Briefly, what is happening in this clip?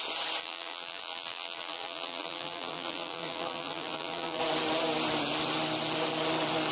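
DJI Inspire 2 quadcopter's motors and propellers, loud and close to the microphone of the 360 camera it carries: a steady whine of several tones over a strong hiss.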